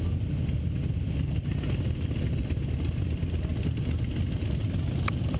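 Cruiser motorcycle engines idling with a steady low rumble. A brief high chirp sounds near the end.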